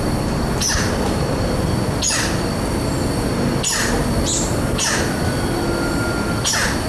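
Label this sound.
woodpecker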